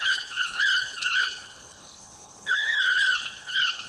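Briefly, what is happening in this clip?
Yellow-throated toucans calling.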